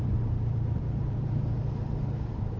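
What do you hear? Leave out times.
Car engine heard from inside the cabin at speed, running steadily through the corners.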